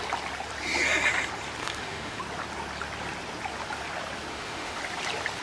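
Shallow water splashing and trickling as a cast net is dragged in through it by hand, with a brief louder swish of water about half a second in.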